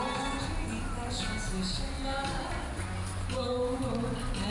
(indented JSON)
{
  "title": "228 Park - Performances of old songs",
  "date": "2012-10-27 17:00:00",
  "latitude": "25.04",
  "longitude": "121.51",
  "altitude": "11",
  "timezone": "Asia/Taipei"
}